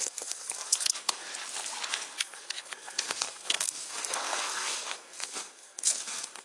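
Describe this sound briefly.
Footsteps crunching through shallow snow and brushing past dry twigs and underbrush, at a steady walking pace.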